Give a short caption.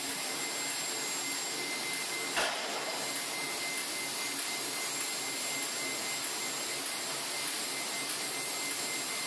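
C41 series pneumatic forging hammer running with a steady loud air rush from its built-in compressor, its ram striking a red-hot bar being drawn out.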